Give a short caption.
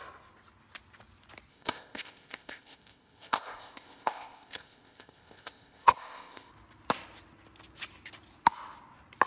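Pickleball rally.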